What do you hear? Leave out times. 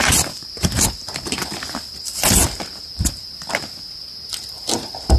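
Insects chirring steadily at one high pitch.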